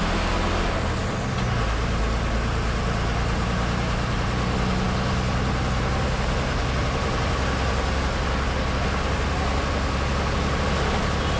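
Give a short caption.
MSRTC bus engine running under steady road noise, heard from inside the bus on the move.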